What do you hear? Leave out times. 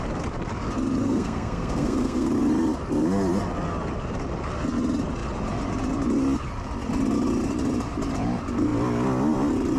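Yamaha YZ125X two-stroke dirt bike engine, heard close up from the rider, revving up and falling back again and again as the throttle is opened and closed through tight trail sections.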